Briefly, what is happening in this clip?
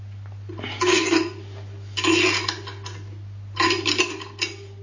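Metal clinks and scrapes of a spanner and steel parts being handled on a milling machine table, in four bunches of sharp knocks, over a steady low hum.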